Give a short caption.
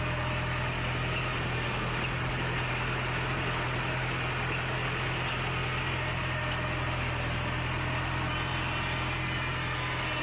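Mahindra 415 DI tractor's four-cylinder diesel engine running steadily at an even speed, heard close up from the driver's seat.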